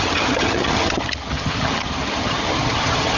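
Hail pelting a garden: a steady dense hiss of hailstones striking paving, gravel and plants, with a few sharp, louder clicks between a half and one and a half seconds in.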